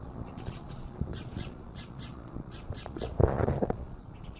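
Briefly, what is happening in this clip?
Birds chirping in short, high, quickly repeated calls.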